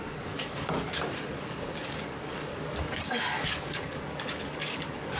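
A glass plate clinks down sharply onto a kitchen countertop about half a second in. It is followed by scattered clicks and scrapes of the plate and a dog's claws on the counter.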